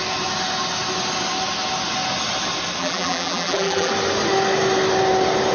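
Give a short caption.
Military-surplus Boeing jet engine (from a U.S. Navy drone helicopter) running in a jet-powered car.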